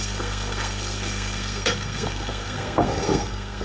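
Root vegetables and tomato paste sizzling quietly in a frying pan with a little liquid, roasting as a spatula stirs them through. Two short, sharper scrapes of the spatula on the pan come about two and three seconds in.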